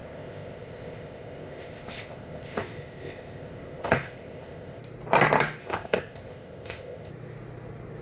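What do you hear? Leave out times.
Scattered metallic clinks and knocks of hardware and tools being handled.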